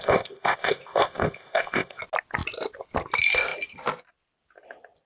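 Close-miked chewing of a person eating: wet, squishy mouth sounds, about three or four chews a second, stopping about three and a half seconds in.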